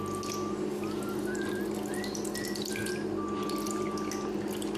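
Coconut milk poured in a thin stream into a metal pot of milk, a steady trickling and splashing with small drips.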